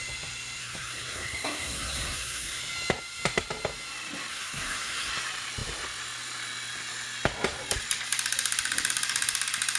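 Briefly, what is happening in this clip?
Small geared electric motors of battery-powered toy trains whirring steadily as the trains run on plastic track.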